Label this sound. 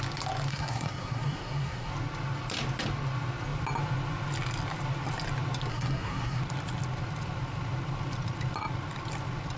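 kitchen utensils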